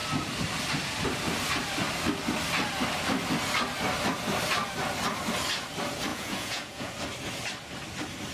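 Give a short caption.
Steam locomotive working hard past at close range.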